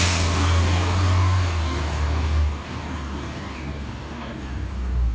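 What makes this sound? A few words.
garbage truck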